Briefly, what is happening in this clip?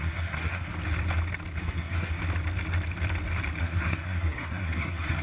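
Whitewater of the Severn tidal bore rushing and churning around a kayak surfing the wave, heard from a camera mounted on the kayak's bow: a steady, unbroken rush with a heavy low rumble.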